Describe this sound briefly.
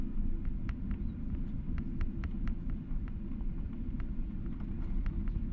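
Steady low cabin rumble of a Boeing 777-300ER taxiing, heard from inside the cabin, with scattered light ticks here and there.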